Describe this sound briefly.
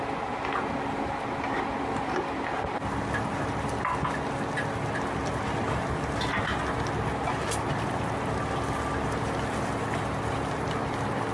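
Thick pork-leg kaldereta stew simmering in a pan, with scattered wet pops and clicks from the bubbling sauce over a steady low hum.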